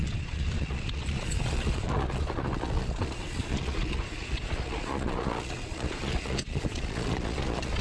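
Wind buffeting a bike-mounted action camera's microphone over the rumble and rattle of a mountain bike riding fast down a dry dirt trail, with a sharp knock from the bike about six and a half seconds in.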